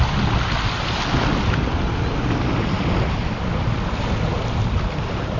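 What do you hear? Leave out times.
Wind buffeting the microphone over small waves washing onto a sandy shore, a steady rushing noise.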